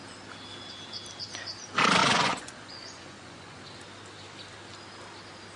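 A horse whinnies once, briefly, about two seconds in.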